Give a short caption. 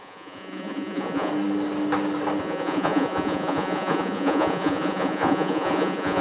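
Samsung Ecobubble WF1804WPU front-loading washing machine turning its drum in a wash tumble: a steady motor whine with the wet laundry sloshing and knocking inside.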